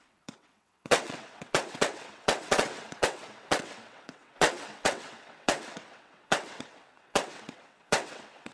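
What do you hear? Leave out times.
Weco Overpressure 176-shot 20 mm compound fireworks cake firing: a few faint pops.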